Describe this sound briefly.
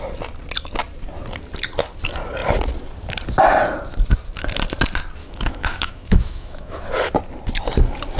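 Close-miked eating by hand: a continual run of small crunches and clicks from chewing and biting fried fish, with fingers picking the flesh off the bones.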